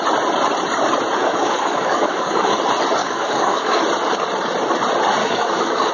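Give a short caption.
Small mountain waterfall and stream rushing over rocks: a loud, steady rush of water.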